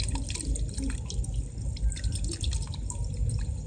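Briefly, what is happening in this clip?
A solar-powered fountain's jet of water falls and splashes into a small pond, with many quick irregular drips and patters over a steady low rumble.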